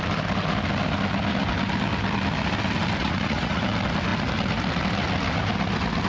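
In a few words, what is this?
race car engine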